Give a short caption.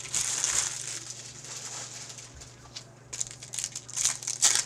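Plastic trading-card pack wrappers crinkling and a stack of cards being handled, in irregular bursts of rustling. A steady low hum runs underneath.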